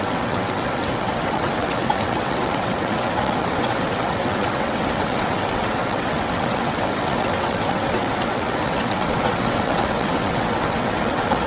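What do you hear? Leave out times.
Steady rain.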